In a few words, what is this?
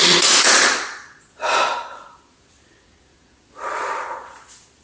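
breathing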